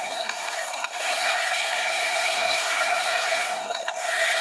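Small electric motors and gearboxes of a toy RC excavator whining in two bursts as it drives and moves its boom. Each whine rises as the motor starts and drops away as it stops, over a steady hum.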